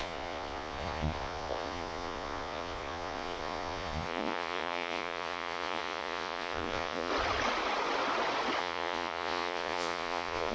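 Swift river current rushing steadily over rocks, a continuous rush of water that suddenly turns louder and brighter about three and a half seconds in.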